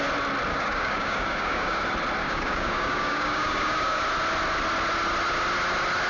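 Kawasaki Ninja 250R's parallel-twin engine running at high revs, heard from onboard under heavy wind rush on the microphone. The engine note sags a little early on, then climbs slowly as the bike leans through a corner and drives out.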